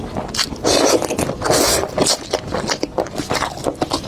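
A cooked crab leg's shell being cracked and pulled apart by hand close to the microphone, giving an irregular run of crisp cracks and crackles, with chewing.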